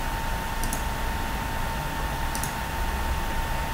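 Two faint computer mouse clicks, about a second and a half apart, over a quiet steady hiss with a thin constant whine.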